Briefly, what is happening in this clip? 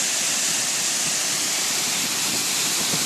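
Chitrakoot Falls, the Indravati River's broad waterfall, giving a steady, loud rush of falling water.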